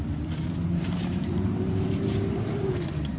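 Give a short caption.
A motor vehicle's engine passing by.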